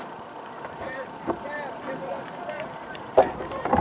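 Distant shouts and calls of players and spectators across an outdoor soccer field, short pitched cries coming one after another, with a sharp thump about three and a half seconds in.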